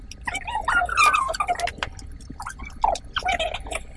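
Clothes hanger clicking against a wooden clothes rack and knit fabric rustling as a jumper is hung up, with many small sharp clicks and brief faint snatches of a voice.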